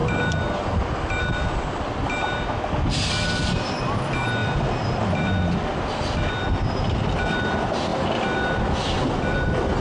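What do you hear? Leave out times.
Gothenburg street trams running past on the rails with a steady rumble.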